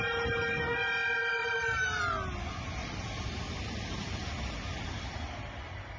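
Siemens Velaro high-speed train passing at speed, sounding a long multi-tone horn whose pitch drops sharply a little over two seconds in as the train goes by. The rushing noise of the train then continues, slowly fading as it moves away.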